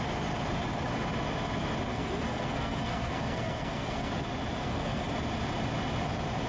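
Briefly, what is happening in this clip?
Fire engines' diesel engines running steadily at the scene, a loud constant drone with several steady tones over a low rumble.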